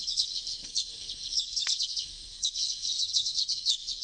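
Bat echolocation calls played back slowed to about a tenth of their original speed: a rapid series of short chirps, each sweeping downward in pitch, coming in uneven runs.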